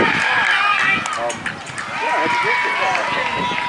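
Indistinct shouting and chatter from players and spectators across a baseball field, several voices overlapping, with one long drawn-out call held for almost two seconds in the second half.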